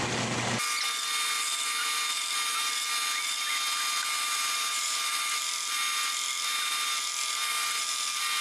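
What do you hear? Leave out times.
Belt sander running with a metal plate held against the belt to grind its edges.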